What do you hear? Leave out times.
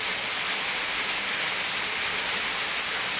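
A small mountain waterfall falls down a rock face and splashes into a rock pool. It makes a steady, hissing rush of water that starts and stops abruptly.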